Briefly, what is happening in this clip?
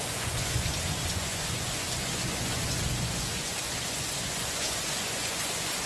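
Heavy rain falling steadily.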